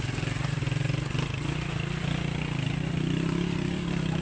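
Motorcycle engine running steadily, its pitch wavering slightly up and down.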